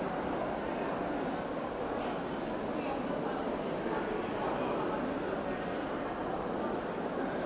St Petersburg, Russia, Hermitage - People
9 August, 16:46